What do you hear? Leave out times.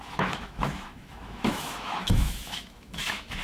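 Papers and a book being handled on a wooden desk: a run of irregular sharp rustles, taps and knocks over a steady hiss.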